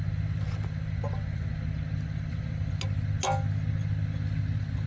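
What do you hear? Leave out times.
Hammer striking a punch on a steel wheel-hub part.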